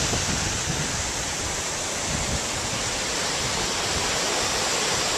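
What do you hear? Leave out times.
Ocean surf, foaming seawater washing over shallow sand.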